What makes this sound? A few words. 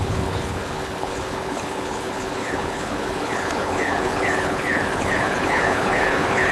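bird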